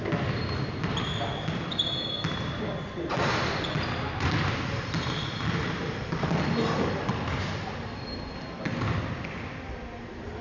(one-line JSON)
{"title": "ARC basketball court, Queens University - ARC Basketball Court", "date": "2018-03-20 14:55:00", "description": "Please refer to the audio file for names of the location and the recordist. This soundscape recording is part of a project by members of Geography 101 at Queen’s University.", "latitude": "44.23", "longitude": "-76.49", "altitude": "92", "timezone": "America/Toronto"}